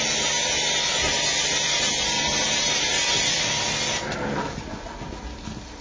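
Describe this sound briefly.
Pressure-washer foam cannon spraying snow foam onto a truck cab.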